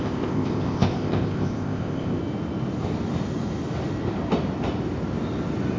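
Kintetsu limited express train rolling slowly into a station platform. There is a steady rumble, and the wheels clack in pairs over the rail joints. A faint high wheel squeal comes about half a second in.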